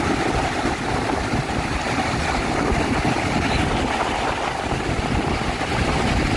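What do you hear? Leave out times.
Surf breaking and washing up a sandy beach in a steady wash, with wind buffeting the microphone.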